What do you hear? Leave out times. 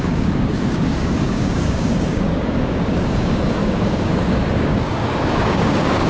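Surf breaking and washing up a sandy beach, with wind buffeting the microphone.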